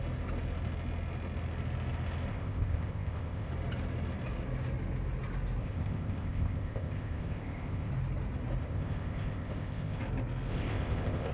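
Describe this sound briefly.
Pickup truck engine and road noise heard from inside the cab: a steady low rumble under an even hiss.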